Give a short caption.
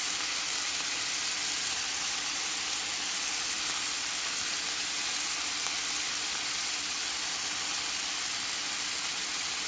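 Ground-beef slider patties sizzling in hot fat in a nonstick frying pan.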